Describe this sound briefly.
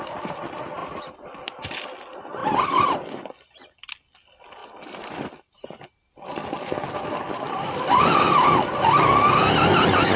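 Axial SCX10 Pro RC rock crawler's electric motor and geared drivetrain whining in throttle bursts, rising in pitch as it pulls, with its tyres scraping and crunching over rock and dirt.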